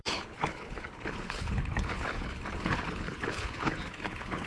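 Mountain bike riding over rocky trail: a steady rush of tyre and wind noise with many sharp knocks and rattles as the bike jolts over the rocks. The sound drops out for an instant just under half a second in.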